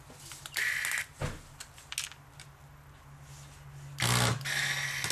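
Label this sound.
electric screwdriver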